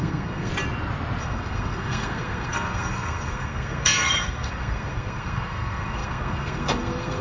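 Steady low rumble of outdoor background noise with a few light knocks, and a brief high squeak about four seconds in.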